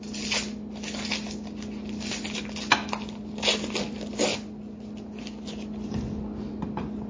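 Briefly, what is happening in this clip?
Paper wrappers being peeled and torn off ice cream sandwiches: irregular bursts of crinkling and tearing paper, with a steady low hum underneath.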